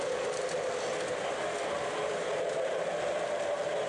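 O-gauge model freight train cars rolling across a truss bridge: a steady rumble of wheels on the three-rail track with an even hum.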